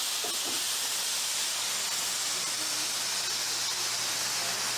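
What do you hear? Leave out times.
Liquid ladled onto a hot steel flat-top griddle of browned meat rolls, sizzling into steam with a loud, steady hiss.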